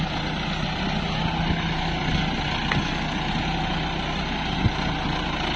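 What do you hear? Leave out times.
Sonalika tractor's diesel engine running steadily under load while towing a mud-laden trolley over rough ground, with a few brief knocks.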